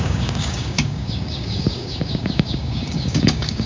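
A ceramic kamado grill's lid being lifted open, heard faintly as light handling noise with a scatter of small clicks and knocks over a low steady hum.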